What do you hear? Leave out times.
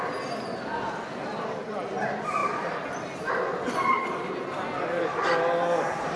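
Dogs barking several times in short calls, over background chatter of people in the hall.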